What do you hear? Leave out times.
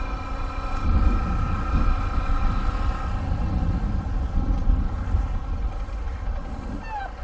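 Small motorcycle engine running at a steady low speed while the bike rolls along, with wind rumbling on the microphone.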